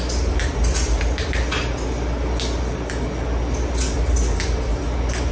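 Button of a small handheld Bluetooth camera remote being pressed again and again: about a dozen short, sharp clicks at irregular intervals, over a low steady hum.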